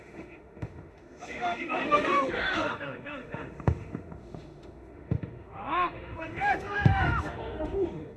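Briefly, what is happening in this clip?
Voices shouting across a football pitch during play, in two spells, with a few sharp thuds of a football being kicked in between.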